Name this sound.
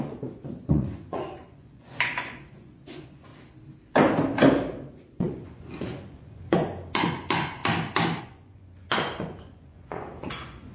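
hammer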